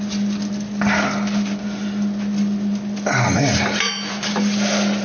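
Metal clinking and handling at a tractor's hydraulic suction filter fitting as it is worked loose by hand. There is a louder scuffle about three seconds in, ending in one sharp ringing metal clink. A steady low hum runs underneath.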